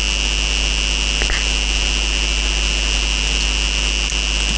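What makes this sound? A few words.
electrical hum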